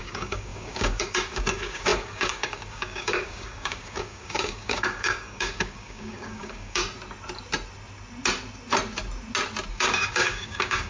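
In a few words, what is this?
spoon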